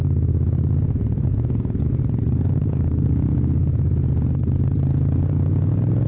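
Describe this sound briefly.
Yamaha MT-07 (FZ-07) 689 cc parallel-twin engine running at low, steady revs in slow traffic, heard from the rider's seat.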